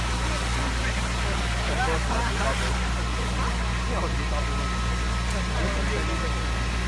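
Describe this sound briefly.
Fire engine's engine running steadily at idle, a constant low drone with a thin steady whine above it.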